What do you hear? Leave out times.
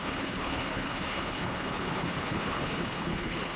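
Komatsu PC130 excavator's diesel engine running steadily.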